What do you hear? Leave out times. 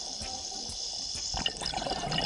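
Scuba diver's exhaled air bubbling out of the regulator, heard underwater.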